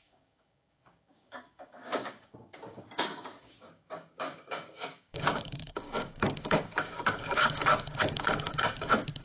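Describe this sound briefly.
Wood rasp shaping a walnut shotgun stock in fast back-and-forth scraping strokes. A few light strokes come first.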